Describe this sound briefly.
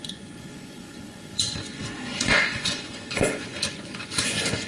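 Hard tools being handled and set down on a workbench.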